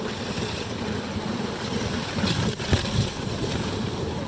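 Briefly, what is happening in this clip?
Steady rushing noise of a moving dog sled: the runners sliding over packed snow, with wind buffeting the microphone.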